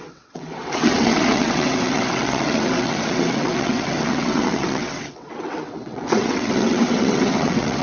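Toro 60V cordless power shovel's brushless electric motor running, its rotor churning through and throwing snow. It starts about half a second in, cuts out for about a second near the middle, then runs again.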